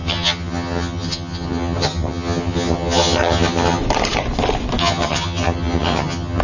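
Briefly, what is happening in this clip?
Plastic LEGO bricks clicking and snapping together in the hands, with small pieces rattling and being shuffled across the tabletop in several short flurries, over a steady low hum.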